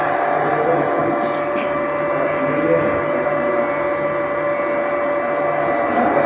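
Fanuc A06B-0373-B175 servomotor running on a test run with its shaft spinning: a steady hum with a high whine.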